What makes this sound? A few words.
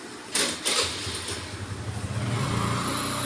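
engine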